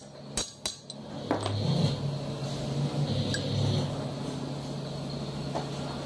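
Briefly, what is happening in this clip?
Hammer striking a steel pipe drift set over the ball bearing on a motorcycle crankshaft to drive it on.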